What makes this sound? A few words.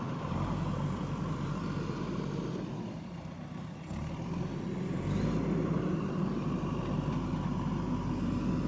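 backhoe loader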